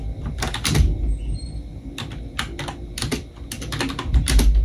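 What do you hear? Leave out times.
Typing on a computer keyboard: bursts of rapid key clicks separated by short pauses.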